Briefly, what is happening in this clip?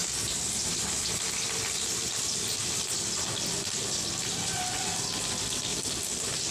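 Hot oil sizzling and crackling in a pan as a tempering of mustard seeds and dried red chillies fries and splutters.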